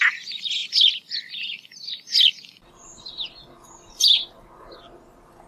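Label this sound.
bird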